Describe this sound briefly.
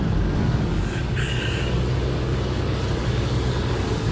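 Car cabin noise while driving: a steady low rumble of the engine and tyres, heard from inside the car.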